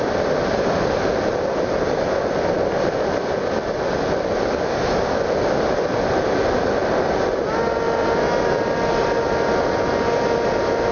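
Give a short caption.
Wind rushing past an onboard camera in flight, over the steady whine of an RC plane's electric motor and propeller.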